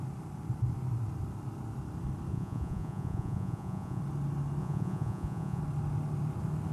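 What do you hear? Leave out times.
A Honda XLR250R's single-cylinder four-stroke engine running under way, heard from the rider's helmet with road and wind noise.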